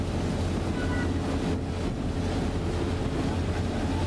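Boat engine running steadily with a low hum, under the rush of water along the hull and wind buffeting the microphone.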